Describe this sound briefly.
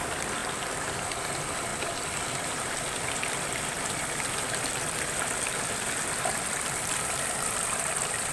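Water trickling steadily through hydroponic growing channels.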